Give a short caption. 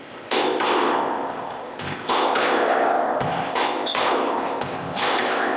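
Squash rally: a squash ball struck by rackets and smacking off the court walls.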